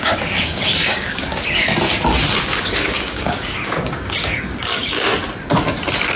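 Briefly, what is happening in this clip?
Gift packaging being handled: wrapping and packing rustling and crinkling, with scattered sharp clicks and taps.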